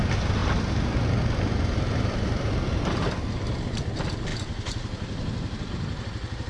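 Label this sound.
motorcycle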